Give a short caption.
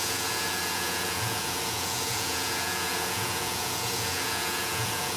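Tormach PCNC 1100 CNC mill cutting aluminum with a long-reach two-flute carbide end mill.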